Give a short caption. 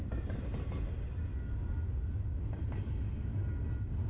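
Double-stack intermodal container train's well cars rolling past close by. A loud, steady rumble of steel wheels on rail, with repeated clacks as the wheelsets cross rail joints.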